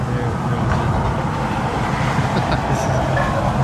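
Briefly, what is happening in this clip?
Road traffic on a busy wet street: a steady low rumble.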